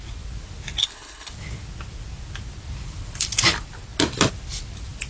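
A few sharp snips of scissors cutting open the seal on a small eyeshadow compact's packaging, coming about three and a half seconds in.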